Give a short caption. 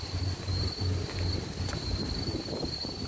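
Strong sea wind buffeting the microphone: a gusty low rumble that rises and falls, with a faint steady high tone above it.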